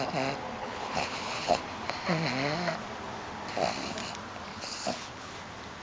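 Pug grunting and snorting: two longer pitched grunts, one near the start and one about halfway, with short nasal snorts in between.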